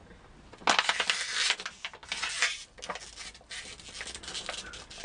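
Thin plastic water bottle being twisted tight with the cap on, crackling and crunching loudly as it is wrung to build pressure inside. A long run of crackles starts about a second in, then shorter bursts and scattered clicks follow.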